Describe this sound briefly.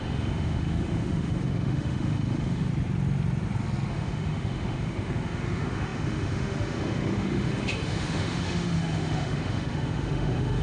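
Road traffic going by: motorcycles and small vehicles running past close by, a steady engine rumble.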